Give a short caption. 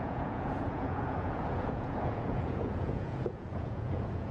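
Steady road-vehicle noise, engine and tyre sound from cars on the ramp.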